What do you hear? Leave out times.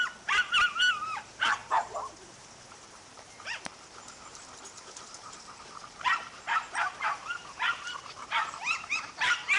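Dogs barking and yipping in quick, sharp, high-pitched bursts.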